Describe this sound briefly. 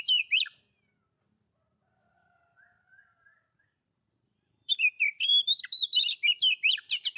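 Oriental magpie-robin singing in five loud bursts of rapid, varied notes.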